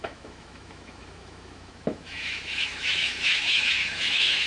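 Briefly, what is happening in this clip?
Flour being rubbed by hand across a bamboo cutting board.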